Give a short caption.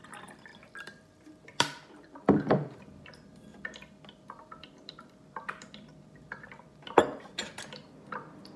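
Water purifier filter dripping, a steady scatter of small drops as water filters through.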